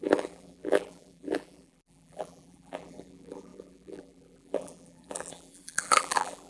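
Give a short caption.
Close-miked chewing of crunchy food.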